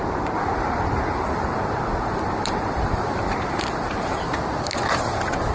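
A painting soaked in accelerant burning on concrete, the flames giving a steady rushing hiss with a few sharp crackles.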